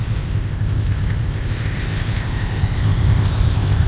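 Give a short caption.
Road traffic going through a bend on wet asphalt: cars, a van and motorcycles pass with their engines running and tyres hissing on the wet road, over a steady low rumble.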